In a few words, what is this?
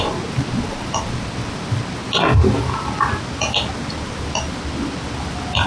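computer mouse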